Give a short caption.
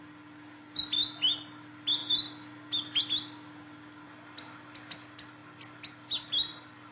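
Female brown-throated sunbird (kolibri kelapa, wiceh) calling.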